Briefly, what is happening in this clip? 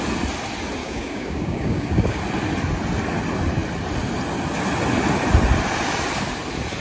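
Small surf breaking and washing up onto a sandy beach, a steady rush of water.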